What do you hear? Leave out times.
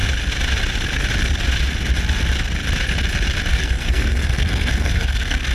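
A touring motorcycle cruising at highway speed, heard mostly as steady wind rumble on the microphone, with a hiss of wind and road noise over the bike's running.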